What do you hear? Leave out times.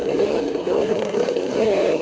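Dirt bike engine ridden hard on a trail, its pitch rising and falling with the throttle and a few sharp knocks.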